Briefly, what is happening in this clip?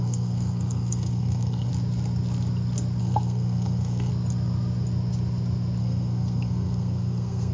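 A thin stream of water running from a bathroom faucet into the sink, with faint irregular splashing ticks as a cat laps at the stream.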